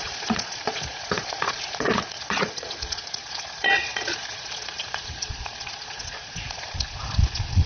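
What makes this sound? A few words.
frying onions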